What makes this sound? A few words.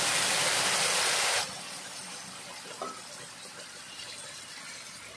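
sizzling pan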